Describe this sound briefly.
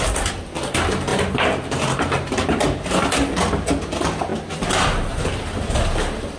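Feral pigeons cooing in a small enclosed room, with irregular footsteps and scuffs over a dirt- and droppings-covered floor.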